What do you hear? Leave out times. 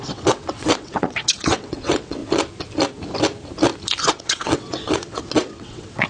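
Close-miked chewing of a crispy dish topped with flying fish roe.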